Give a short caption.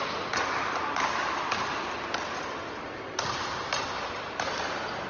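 Speedball rackets striking the tethered ball in a fast doubles rally.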